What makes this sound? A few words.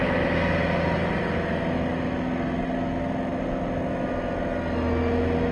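utility vehicle engine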